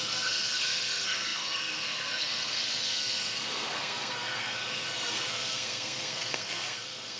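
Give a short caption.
MIG welding on thick steel plate with an OTC MIG welder.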